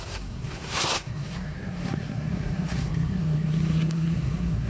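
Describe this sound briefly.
A hand rummaging through leafy undergrowth and dry leaf litter, with repeated crackling and snapping of leaves and twigs.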